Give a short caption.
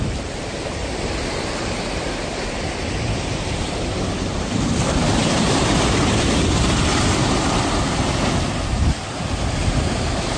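Surf washing in on a beach, with wind rumbling on the microphone.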